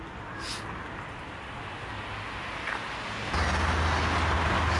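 Outdoor street ambience, quiet at first with a brief high chirp under a second in. About three and a half seconds in it switches abruptly to louder road traffic noise with a steady low rumble.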